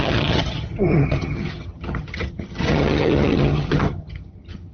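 Rustling and handling noise of a phone being carried and moved, with a single sharp knock or click about four seconds in.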